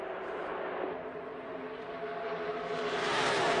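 NASCAR Cup stock cars' V8 engines running at full speed in a pack. The sound swells louder near the end as cars sweep past close by.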